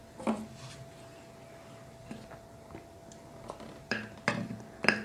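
A metal spoon clinking and scraping against a ceramic plate as flour and dry spices are stirred together. There is one knock about half a second in, then a quick run of sharp clinks in the second half.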